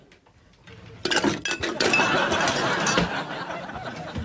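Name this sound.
glass bottles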